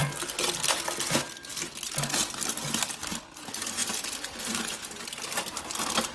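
Aluminium foil crinkling and crackling as it is peeled and crumpled off a steel biryani pot, breaking the dum seal after cooking.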